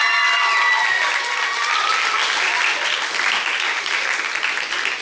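Theatre audience applauding at the end of a dance performance. Dense clapping runs throughout, with high whoops and cheers over it that die away about two seconds in.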